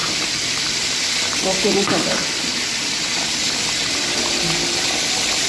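Chicken curry cooking in a pot, a steady sizzling hiss with a few faint ticks.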